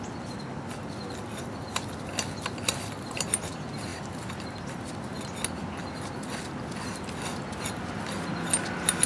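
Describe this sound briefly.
Pulley puller on a power steering pump being turned by hand: scattered light metallic clicks and ticks from the screw and nut, over a steady hiss.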